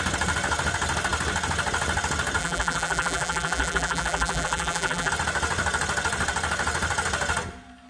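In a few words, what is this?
engine starter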